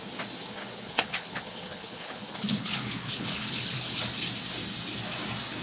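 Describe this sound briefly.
Kitchen tap running steadily into the sink as collard green leaves are rinsed under it.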